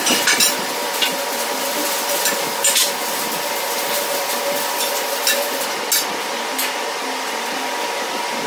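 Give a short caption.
Steel boring bar being handled and slid into the bores of a CAT 637 hitch.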